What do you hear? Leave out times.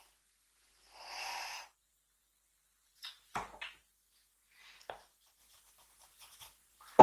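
Drawing and desk handling sounds: a short scratchy stroke on paper, a few light taps and clicks.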